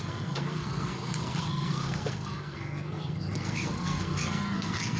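Flat bean pods being picked by hand from a trellised vine: a scatter of small snaps and leaf rustles over a faint steady low hum.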